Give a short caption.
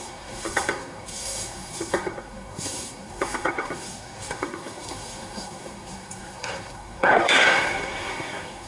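Hands rubbing and squeezing crumbly shortbread dough in a stainless steel mixing bowl: soft scraping and scattered small clinks against the metal bowl.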